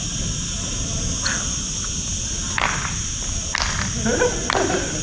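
Sneakers hitting a hard outdoor court as a player steps in and jumps: three sharp slaps about a second apart in the second half. Under them, a steady high insect drone.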